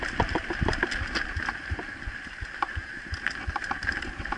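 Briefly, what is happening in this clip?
Mountain bike rolling down a rocky, rooty trail: a constant rattle and clatter of the bike, with sharp knocks as the tyres and suspension hit rocks and roots.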